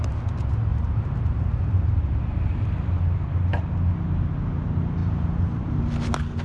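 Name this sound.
softball bat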